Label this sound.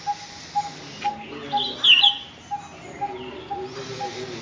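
coppersmith barbet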